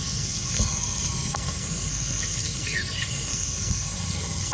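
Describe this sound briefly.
Outdoor forest ambience: a steady high-pitched drone over a low rumble, with a few sharp clicks and short sweeping chirps.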